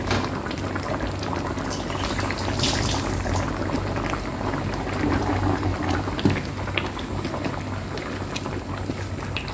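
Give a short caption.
Fish-roe and innards soup bubbling at a steady boil in a metal wok, stirred now and then with a wooden spatula. A brief knock.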